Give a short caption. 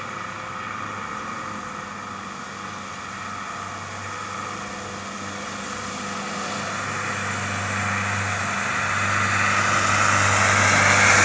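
A Mahindra Thar 4x4 driving through a shallow stream: its engine runs steadily while the tyres churn up splashing, rushing water.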